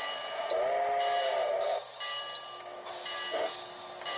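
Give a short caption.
O-gauge model steam locomotive's sound system as the train pulls out.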